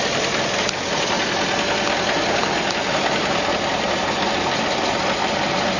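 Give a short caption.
Steady machinery drone with a held hum: a grain dryer's elevator running and pouring grain into a trailer, with a diesel tractor idling close by.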